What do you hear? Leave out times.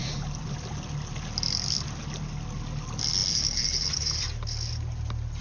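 Yamaha 60 outboard motor running steadily at trolling speed, with water washing past the hull.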